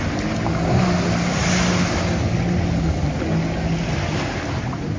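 Speedboat's outboard motor running at low speed, a steady hum, with waves washing in the shallows and wind on the microphone; a brief hiss of spray or wind about one and a half seconds in.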